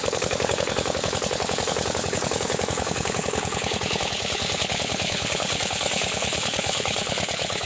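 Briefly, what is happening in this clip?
Kirloskar single-cylinder diesel pumpset engine catching on a hand start.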